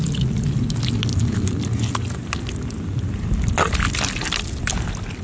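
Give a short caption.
Hands digging and scooping through wet mud and muddy water.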